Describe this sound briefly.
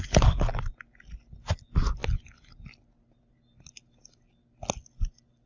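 Tissue-paper stuffing inside a leather bucket bag crinkling and rustling as the bag is handled.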